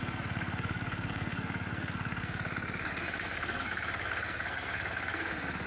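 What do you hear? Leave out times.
Garden tractor engine running steadily as the machine drives through deep snow.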